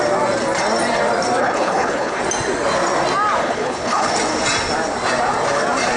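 A team of two draft horses stepping and shifting their hooves on a dirt track, with scattered short knocks and clinks, under steady crowd chatter.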